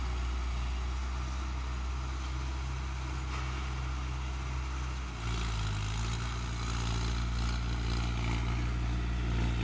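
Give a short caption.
Mahindra Arjun 555 DI tractor's four-cylinder diesel engine running steadily while it tills with a rotavator.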